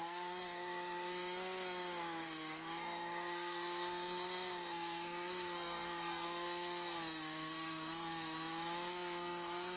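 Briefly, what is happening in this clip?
Kawashima two-stroke chainsaw held at full throttle while cutting through a thick log, its pitch steady with small dips as the chain bites.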